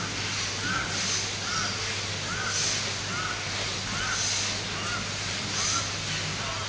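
A group doing a fast breathing exercise, a forceful breath hissing roughly every one and a half seconds. Short repeated calls at a steady pitch, about two a second, and a steady hum run alongside.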